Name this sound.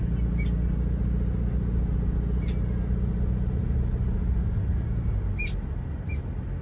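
car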